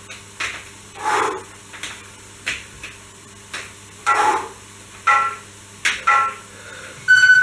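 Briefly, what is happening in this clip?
Inverted rows on suspension trainer straps.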